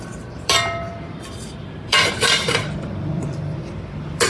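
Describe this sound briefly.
Dishes and cutlery clinking.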